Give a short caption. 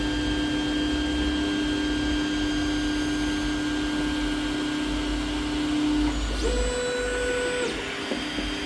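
Creality Ender-3 3D printer printing a bed-levelling test pattern: its stepper motors whine with a steady tone.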